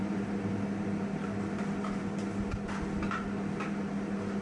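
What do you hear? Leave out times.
Steady mechanical hum with a strong low tone, broken by a dozen or so light clicks and taps scattered throughout.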